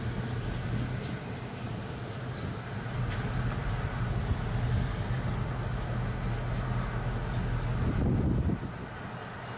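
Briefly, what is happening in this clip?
Freight train of tank cars rolling past close by, its steel wheels squealing with steady high-pitched tones over the rumble and clatter of the cars.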